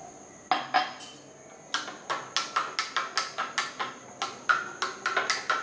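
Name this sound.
spoon and glass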